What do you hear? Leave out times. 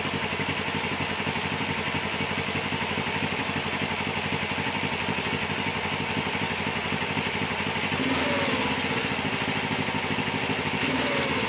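1991 Suzuki GS400E's 400cc air-cooled four-stroke parallel twin idling steadily during warm-up, through a one-off stainless steel muffler. Four short throttle blips, each falling back to idle.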